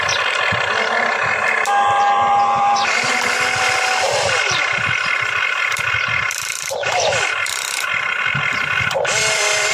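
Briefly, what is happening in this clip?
Electric motors and gearboxes of an RC hydraulic-style excavator whining as it slews its cab and works the boom, arm and bucket.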